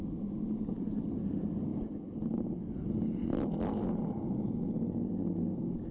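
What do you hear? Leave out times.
A vehicle engine running at a steady pitch while on the move.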